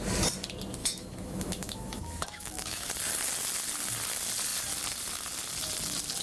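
Mustard seeds, chana dal and urad dal frying in hot oil in a brass kadai and stirred with a metal spoon: crackling pops at first, turning into a steady sizzle from about two and a half seconds in.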